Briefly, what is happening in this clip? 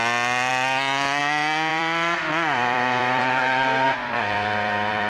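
A tuned two-stroke racing moped engine revving hard as the moped rides past.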